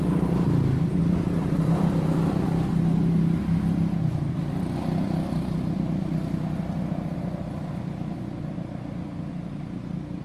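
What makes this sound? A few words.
vehicle engine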